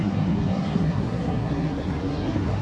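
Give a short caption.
Steady rushing roar of floodwater discharging through the open spillway gates of Hirakud Dam, with a constant low hum underneath.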